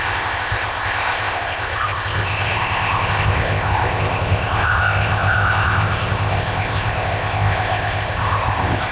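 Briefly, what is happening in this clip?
Kubota L3608 tractor's diesel engine running steadily under load as its rear rotary tiller churns the soil.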